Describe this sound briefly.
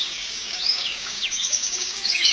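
Birds chirping.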